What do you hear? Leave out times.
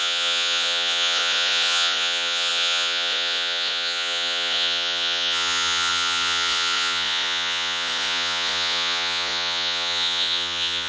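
Corded angle grinder running under load as it cuts, a steady grinding noise.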